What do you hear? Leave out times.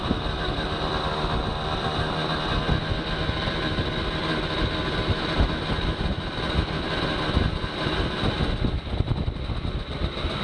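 Aprilia Classic 50 moped's small two-stroke engine running under way, its pitch falling and climbing again with throttle and gear changes, under heavy wind noise on the microphone.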